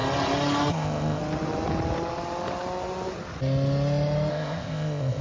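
Toyota MR2's 2-litre naturally aspirated four-cylinder engine accelerating through its twin exhaust, loud, with the revs climbing steadily. There is an abrupt change about half a second in, and a louder stretch from about three and a half seconds in whose pitch drops away near the end as the throttle eases off.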